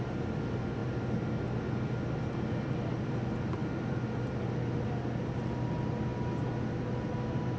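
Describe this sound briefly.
Cabin noise of a Boeing 787-9 on approach, heard from a window seat beside the engine: a steady drone of engine and airflow with a low hum and faint, steady whining tones that come and go.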